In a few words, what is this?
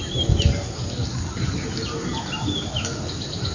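bird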